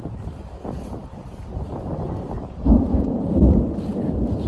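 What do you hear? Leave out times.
Gusty wind from an approaching thunderstorm buffeting the microphone.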